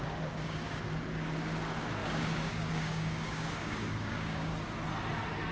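Road traffic on a busy multi-lane city road: cars passing with tyre and engine noise, under a steady low hum.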